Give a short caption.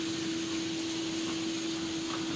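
Dal mill machine running.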